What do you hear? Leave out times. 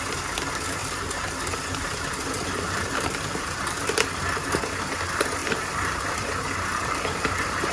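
Electric dough mixer running steadily as it kneads a batch of dough.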